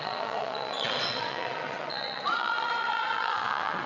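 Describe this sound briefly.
Indoor volleyball play in a gymnasium: a scattering of sharp smacks and thuds as the ball is hit and lands, with players' voices calling out in the echoing hall.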